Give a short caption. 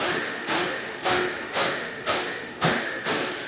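Wire baskets of beef knocking in a stainless-steel tank of steaming water: a few scattered knocks.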